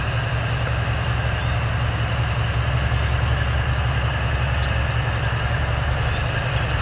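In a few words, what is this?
diesel locomotive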